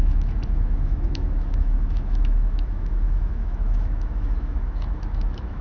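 Scattered small sharp clicks of metal carburettor parts being handled as the float assembly of a Bing carburettor is fitted, over a steady low rumble.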